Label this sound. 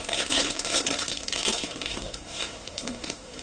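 card pack wrapper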